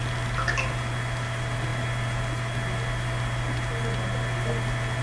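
Steady low hum with an even hiss of background room noise, and a faint short tick about a second in.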